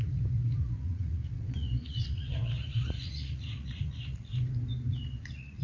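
Baby macaque giving high-pitched squeaking calls: a quick run of pulsed squeaks about one and a half seconds in, then a few short falling chirps near the end, over a steady low hum.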